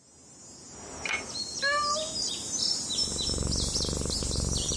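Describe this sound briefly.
Small birds chirping and singing.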